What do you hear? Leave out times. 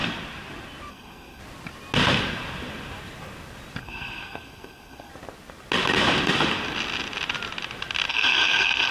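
Fireworks.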